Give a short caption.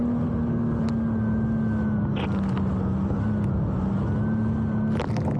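Jet ski engine running at a steady pitch.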